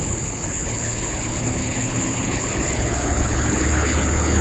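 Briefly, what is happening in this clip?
Insects trilling in a steady, unbroken high-pitched chorus over a low rumble.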